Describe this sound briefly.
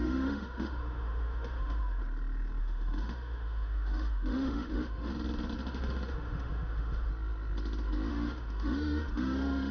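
Dirt bike engine revving up and falling back again and again as the throttle is worked on a rough enduro trail, with clattering and knocking from the bike over the terrain.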